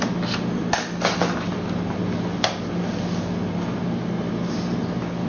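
Papers and a pen being handled: a handful of sharp taps and clicks with light rustling, over a steady low hum.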